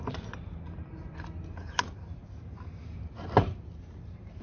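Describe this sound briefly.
Hammer blows on a steel punch driving the old wooden handle stub out of the eye of a rusted cross peen hammer head held in a vise. A few single knocks.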